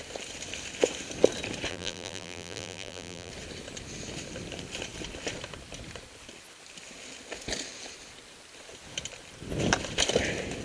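Mountain bike riding over a dirt trail covered in dry leaves, heard from the rider's helmet: a steady rolling rustle of tyres with scattered sharp clicks and knocks from the bike, growing louder and busier about nine and a half seconds in.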